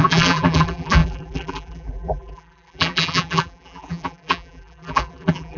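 Wire cooking grate of an InstaFire Vesta heater-stove clattering and clicking against the metal stove body as it is fitted into place. There are two bursts of rattling about three seconds apart, then a few single clicks.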